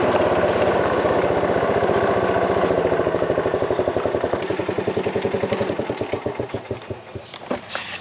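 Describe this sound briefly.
Club Car golf cart's engine running as it drives.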